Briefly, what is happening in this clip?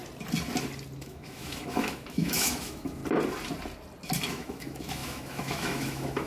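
A hand squishing and mixing wet marinated chicken in an aluminium pot, with watery squelching and irregular knocks and scrapes against the pot's metal side.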